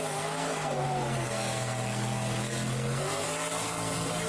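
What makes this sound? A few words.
truck engine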